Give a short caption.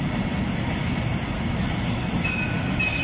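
Van Hool Exqui.City bi-articulated Mettis bus approaching and passing close by.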